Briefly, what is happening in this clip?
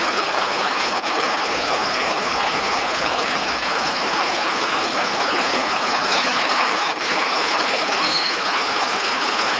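EF65 electric locomotive starting a sleeper train slowly away from the platform: a steady, even mechanical whir and rumble that holds at the same level throughout.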